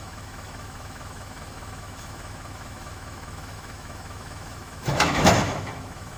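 An oil palm fruit bunch thrown into a steel truck bed lands with one loud thud about four and a half seconds in, lasting under a second, over a steady low background hum.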